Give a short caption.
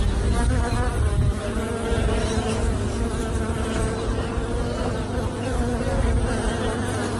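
Several honeybees buzzing as they forage on blossoms, their wingbeat hums wavering in pitch as they come and go.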